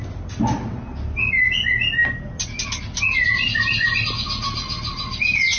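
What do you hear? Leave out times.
White-rumped shamas calling in a breeding pair's enclosure: a dense run of quick, varied chirps, whistled glides and squawks, the excited sound of shamas mating.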